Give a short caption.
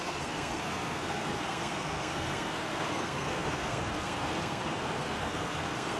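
Steady rush of running water in a polar bear enclosure's pool.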